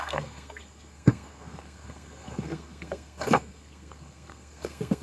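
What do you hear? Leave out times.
Small wooden canoe being paddled slowly: irregular sharp knocks of the paddle and gear against the wooden hull, with short splashes and drips of water between them.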